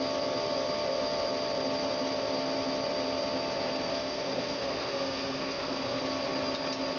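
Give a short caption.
Drilling unit of a Behringer-Vernet CNC sawing-and-drilling plant boring into a steel section: a steady machine hum with several fixed tones.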